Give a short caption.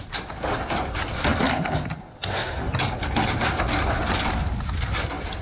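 Irregular knocks and clatter of wooden boards and roofing being pried loose and shifted with a steel crowbar while a shack roof is torn down, over a steady low rumble.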